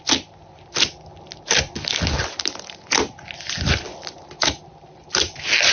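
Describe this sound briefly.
Glossy slime with small beads mixed in being squeezed, stretched and folded by hand, giving irregular sticky pops and clicks.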